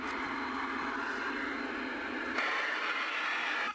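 Loud, steady hiss of CB radio static from the speaker, with a low hum under it. About two and a half seconds in the hum drops out and the hiss turns brighter, then it cuts off just before the speech resumes.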